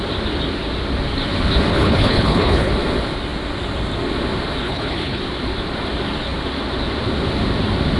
津沙港, Nangan Township - In the small port
Aboard yacht, Sound of the waves
福建省 (Fujian), Mainland - Taiwan Border, October 2014